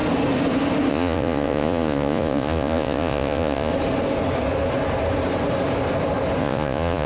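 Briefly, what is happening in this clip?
Steady in-cockpit noise of a Soko J-22 Orao jet in flight, heard inside the canopy: the steady hum of its twin Viper turbojets mixed with rushing airflow.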